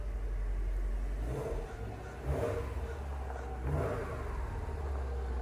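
Subaru WRX STI's turbocharged flat-four engine running at low revs as the car pulls away: a steady low rumble with several brief swells in revs.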